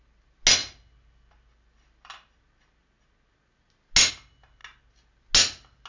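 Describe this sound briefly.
A hammer striking a hand-held cold chisel with a slightly curved edge, cutting lines into a sheet-metal skillet blank on an anvil.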